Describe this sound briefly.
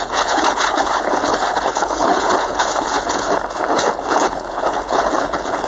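Inside the cabin of a Subaru Impreza driven flat out on a dirt autocross course: a loud, dense crackling rush of engine and loose mud and stones pelting the car's underside and bodywork, with no clear engine note standing out.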